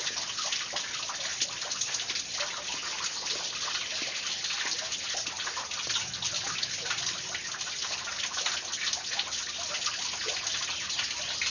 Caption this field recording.
Eremitage, Drachenhoehle - little fountain